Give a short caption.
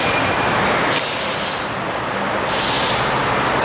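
Trieste–Opicina tram rolling slowly along its rails and drawing up behind a waiting funicular push car.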